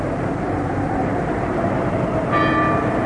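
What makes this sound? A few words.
bell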